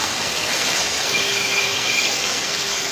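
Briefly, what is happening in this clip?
Steady rushing and splashing of floodwater churned up by a vehicle wading through a flooded street.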